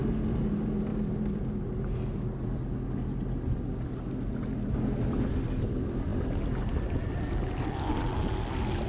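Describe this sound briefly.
Sea-Doo RXT-X 300 personal watercraft running on the water, a steady engine drone mixed with rushing water and wind on the microphone.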